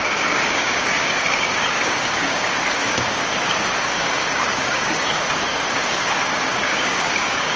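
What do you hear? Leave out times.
Tawny fish owl hooting.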